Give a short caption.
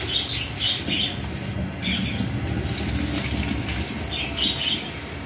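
Water pouring from a garden hose and splashing across a wet marble floor as it is scrubbed with a stiff-bristled broom.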